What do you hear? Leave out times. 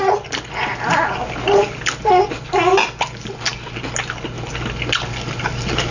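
Close-miked eating: wet chewing and lip-smacking with many sharp, crunchy clicks.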